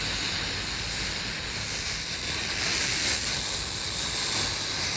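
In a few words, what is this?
rocket fuel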